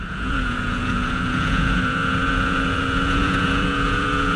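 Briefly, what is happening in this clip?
Bajaj Pulsar RS200's single-cylinder engine pulling through the gears under a steady rush of wind.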